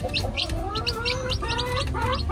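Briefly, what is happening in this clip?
Newly hatched chicks peeping rapidly.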